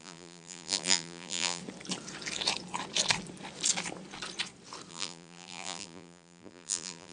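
A person chewing food close to a microphone, with irregular crisp crunches and mouth sounds.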